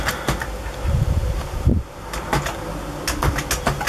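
Computer keyboard keys clicking in a handful of irregular keystrokes, with a short pause about halfway, as a line of text is typed.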